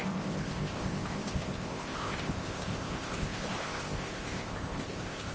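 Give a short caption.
Tugboat pushing a flat-deck barge through the water: a steady low engine drone under the rush of water at the bow and wind buffeting the microphone.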